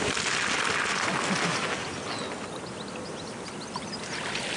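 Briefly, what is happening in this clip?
River water splashing and streaming off bundles of cut bulrushes as they are handled and lifted from the water.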